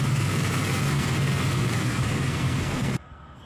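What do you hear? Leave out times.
Loud, steady rush and rumble of a freight train passing close alongside on the next track, heard from a train window.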